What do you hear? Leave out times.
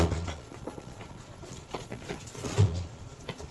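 Young polecat kits scampering and tussling.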